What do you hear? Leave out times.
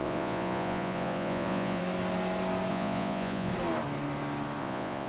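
Ford Fiesta XR2 race car's four-cylinder engine, heard from inside the cabin, pulling hard. Its pitch climbs steadily through each gear and drops sharply several times at gear changes and braking.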